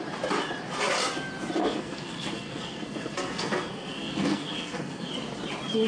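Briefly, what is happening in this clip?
A few sharp knocks and taps while a dough ball is pressed and flattened into breadcrumbs on a plate.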